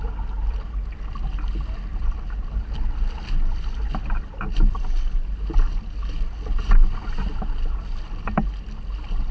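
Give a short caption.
Water splashing and rushing against the inflatable hull of an Intex Mariner 3 under sail, in irregular splashes, over a steady low rumble of wind on the microphone.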